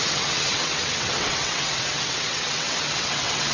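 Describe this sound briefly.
High-pressure water spraying from a self-serve car wash wand onto a car's body: a steady, loud hiss with a low hum underneath.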